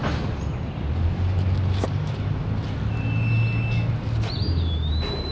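Steady low rumble with a few light knocks and thin high whistling tones: one held steady for about a second midway, and one wavering for over a second near the end.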